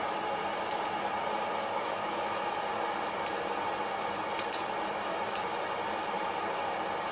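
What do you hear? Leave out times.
Kaffelogic coffee roaster's fan blowing steadily.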